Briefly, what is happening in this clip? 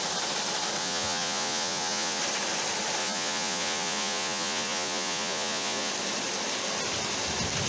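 Electric-motor-driven grain augers running, with a steady hiss of grain pouring through them into a transfer pit over a steady motor hum.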